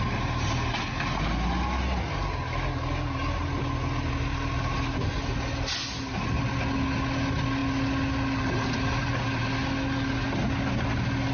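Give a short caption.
Side-loading garbage truck (Iveco Acco with a Bucher body) running with a steady hum while its hydraulic arm grabs, lifts and empties a wheelie bin. Several short, sharp hisses and knocks cut through, typical of air-brake releases and the bin being handled.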